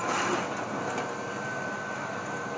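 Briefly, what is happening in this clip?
Excavator engine running steadily with a high steady tone over it while it demolishes a wood-frame house. Crashes of splintering wood and falling debris come at intervals.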